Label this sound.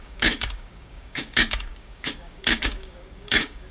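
paintball marker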